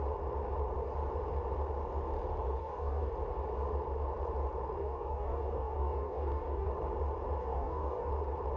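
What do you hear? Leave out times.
Steady running noise of a vehicle on the move, a continuous low rumble with a broad rushing hiss above it and no change in pace.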